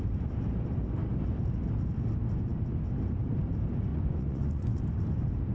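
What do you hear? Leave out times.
Steady low rumble heard inside the passenger cabin of an N700-series Shinkansen running at high speed without stopping.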